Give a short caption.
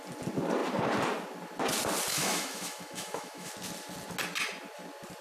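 A kitten pawing and nosing at a plastic mesh toy with tinsel: rustling and scraping.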